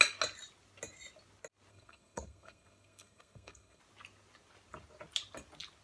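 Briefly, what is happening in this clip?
Metal forks clinking and scraping on ceramic plates, mixed with close-up chewing of noodles and chicken. The clicks come irregularly, a few at a time, with a handful of louder ones.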